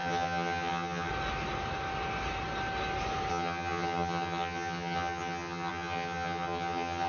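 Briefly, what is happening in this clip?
Turbo TBT1500 electric garlic clove separating machine running steadily as garlic bulbs are fed between its rubber rollers: a constant mid-pitched whine over a dense rumble.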